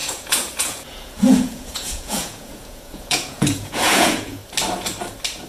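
Mini hot glue gun in use: scattered clicks and taps of its trigger and of handling as glue beads are laid along foam strips, with a short rustle about four seconds in.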